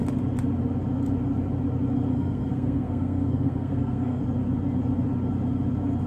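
Steady low background hum, like an appliance or fan running, with a few faint clicks in the first second or so.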